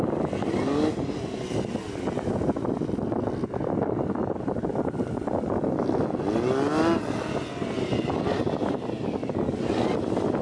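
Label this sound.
motorcycle engine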